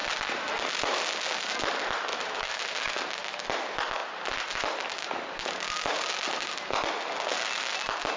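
Professional aerial firework display: a rapid, irregular string of sharp bangs from bursting shells, several a second, over continuous crackling from the stars.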